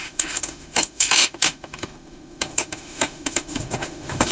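Irregular sharp clicks and rattles of test leads with metal alligator clips and spade terminals being handled and untangled, in several short clusters.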